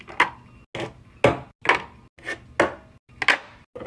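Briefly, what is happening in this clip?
Small makeup products and containers being picked up and set down one by one on a hard vanity top and into clear plastic drawer organizers.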